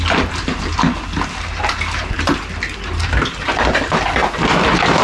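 Several dogs, pit bulls and a wolfdog among them, crunching dry kibble off a wooden floor together. It is a dense, irregular crunching and chewing that grows busier toward the end.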